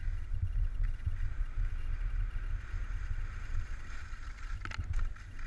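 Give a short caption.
Skis hissing as they slide over packed, tracked snow during a downhill run, under a gusty rumble of wind buffeting the microphone.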